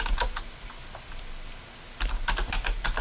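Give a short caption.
Computer keyboard keys tapped in two quick runs while a word is typed.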